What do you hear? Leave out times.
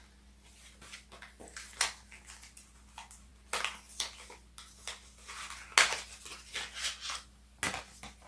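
Scattered short clicks, taps and rustles of small objects and packaging being handled by hand.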